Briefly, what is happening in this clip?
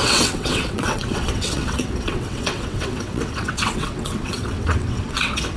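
Close-miked mouth chewing tender boiled cuttlefish.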